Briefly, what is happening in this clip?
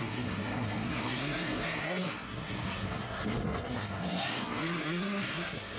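Dirt bike engines revving, with the pitch rising and falling again and again as the throttle is worked.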